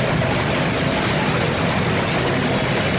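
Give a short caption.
Steady noise of rain and car traffic on a wet street, with tyres swishing through water on the road.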